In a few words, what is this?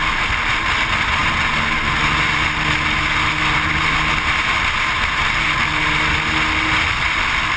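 car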